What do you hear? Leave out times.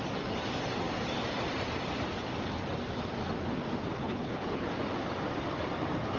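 Custom Coasters International wooden roller coaster train running along its track.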